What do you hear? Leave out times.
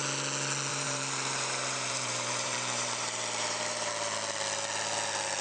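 John Deere 4020 tractor's six-cylinder engine at full throttle under load, pulling a weight-transfer sled.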